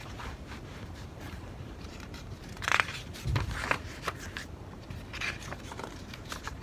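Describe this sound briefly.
Pages of a small paper photo book being turned by hand: short papery swishes and flicks, about a dozen spread unevenly.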